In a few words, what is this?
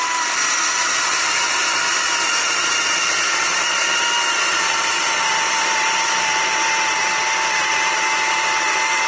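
chainsaw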